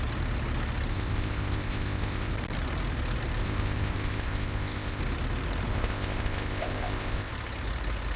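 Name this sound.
bulldozer engine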